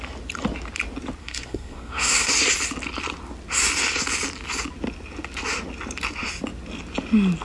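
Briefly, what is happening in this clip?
Close-miked eating of spicy black-bean instant noodles.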